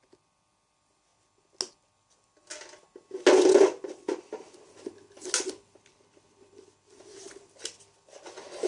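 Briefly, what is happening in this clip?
Broken-up foam insulation from a water heater being scraped up off the floor with a metal scoop and tipped into a plastic bag.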